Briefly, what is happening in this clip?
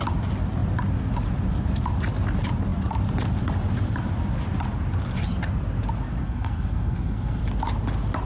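A small rubber handball being played on an outdoor one-wall court.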